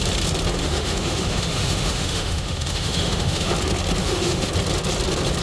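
Heavy storm rain beating on a moving car's roof and windshield, heard from inside the car as a loud, steady hiss with tyre noise from the flooded road beneath.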